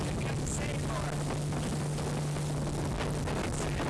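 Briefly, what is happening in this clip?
Evinrude 30 hp E-TEC two-stroke outboard running steadily at cruising speed as the boat planes along, a constant low drone under heavy wind on the microphone and rushing water from the wake.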